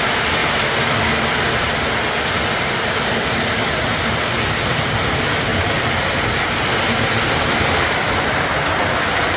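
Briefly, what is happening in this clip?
Lionel O-27 Alco diesel model train running on three-rail track: a steady whir and rumble of the motor and wheels that swells and fades a little as it circles.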